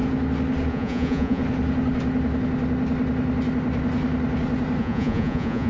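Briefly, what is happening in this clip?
Mercedes-Benz O530G Citaro articulated bus (Hess-built) driving along, its engine and drivetrain running steadily under way.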